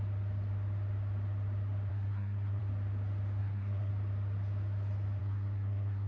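A loud, steady low hum that does not change.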